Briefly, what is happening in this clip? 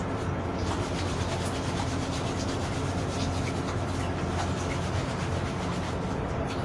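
Wet clothes being scrubbed together by hand in short, irregular rubbing strokes, over a steady low hum.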